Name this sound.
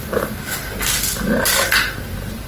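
cat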